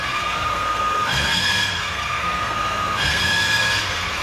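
2018 Duramax 6.6 L5P V8 turbodiesel, run with its belt off and revved briefly twice, giving a high squeal that jumps up in pitch with each rev and drops back as it settles to idle. Metal has been found in the oil, and the owner suspects a failed engine bearing rather than the turbo.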